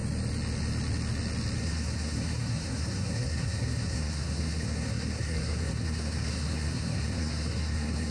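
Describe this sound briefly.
Engine idling steadily: a low, even hum with a faint hiss over it and no revving or load.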